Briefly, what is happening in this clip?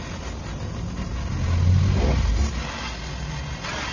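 Road traffic going by.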